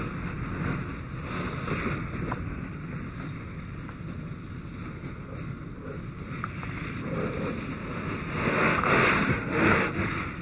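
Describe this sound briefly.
Fire hose nozzle spraying water onto a burning car.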